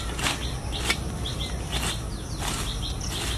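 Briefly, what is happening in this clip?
A blade hacking at the thick base of an elephant foot yam stalk.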